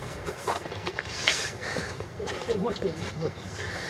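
A faint voice speaking in the background over low, steady noise; no close speech.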